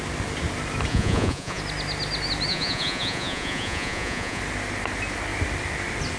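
A songbird singing outdoors: a quick run of high chirped notes that steps downward in pitch, then a shorter run of high notes near the end, over faint background noise. A brief low rumble comes about a second in, and a single sharp click a little after the middle.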